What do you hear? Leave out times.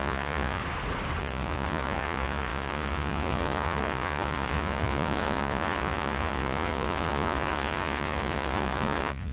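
Wind buffeting an action camera's microphone on open water, over a steady rush of water noise.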